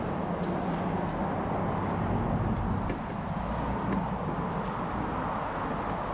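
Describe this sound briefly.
Steady wind rush and rumble on a bike-mounted action camera's microphone while riding along a paved path.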